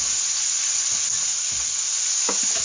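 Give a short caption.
Food frying in a pan, a steady high sizzle.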